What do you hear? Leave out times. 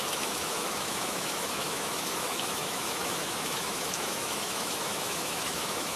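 Steady rain falling, an even hiss with faint individual drop ticks, unchanging throughout.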